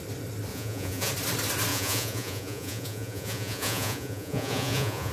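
Gas stove cooking: a steady low hum and hiss from the lit burners and the food on them. The hiss swells louder for about a second, a little after a second in, and again around four seconds in.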